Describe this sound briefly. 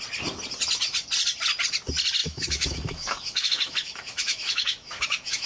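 A flock of Javan mynas calling together in a busy mix of chirps and harsh squawks, with occasional low thumps among them.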